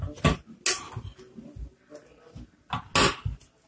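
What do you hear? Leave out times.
Sharp plastic-and-metal clacks and knocks from an electric sandwich toaster being handled as the toasted sandwich is taken out onto a plate.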